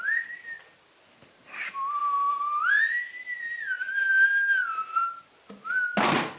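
A person whistling a short tune in a few phrases, the notes sliding up and down; a single sharp knock cuts in near the end.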